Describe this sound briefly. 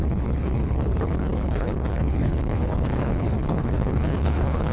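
Yamaha XVS1300's V-twin engine running steadily while riding on the road, loud, with wind rushing over the microphone.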